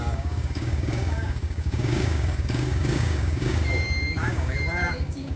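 A small motorcycle engine idling steadily. Two short, high-pitched beeps sound about four and five seconds in.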